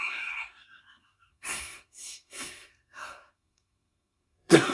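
A few short, soft breaths and sighs from people sitting close to the microphone, then someone bursts out laughing near the end.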